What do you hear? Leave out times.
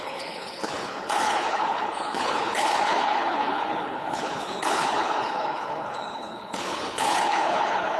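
Frontenis doubles rally.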